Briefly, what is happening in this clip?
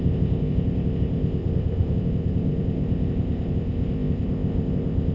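Cessna 172R's four-cylinder Lycoming engine and propeller running at takeoff power through the takeoff roll and climb-out, heard from inside the cockpit as a steady, loud engine hum.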